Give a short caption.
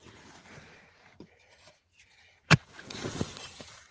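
Bare hands scraping and digging through dry, stony soil, clods and pebbles tumbling, with a few sharp knocks of stone on stone.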